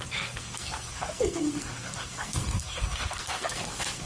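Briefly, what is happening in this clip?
Puppies playing rough with larger dogs.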